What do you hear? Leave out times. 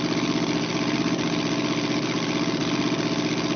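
Engine idling steadily.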